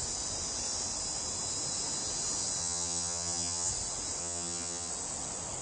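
Steady, high-pitched insect chorus singing without a break, with a low even rumble underneath.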